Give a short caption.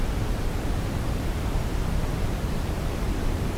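Brown noise: a steady, unchanging hiss weighted heavily toward the low end, so it sounds deep and muffled rather than bright.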